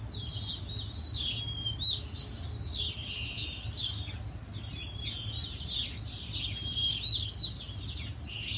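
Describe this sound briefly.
A flock of small songbirds chirping and twittering nonstop, many calls overlapping, over a faint steady low rumble.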